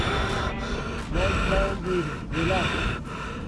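A rock climber's hard, gasping breaths and several short strained voice sounds from effort while pulling up a crack, with a rough noise under them throughout.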